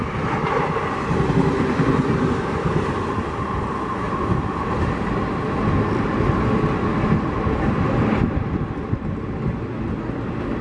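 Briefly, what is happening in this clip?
Indian Railways express passenger coaches passing close at speed, a dense rushing noise with the clatter of wheels over the rails.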